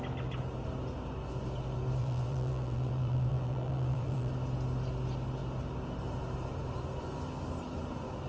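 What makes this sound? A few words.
machine hum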